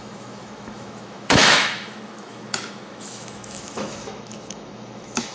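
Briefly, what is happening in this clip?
Meat cleaver chopping raw sheep meat on a wooden cutting board.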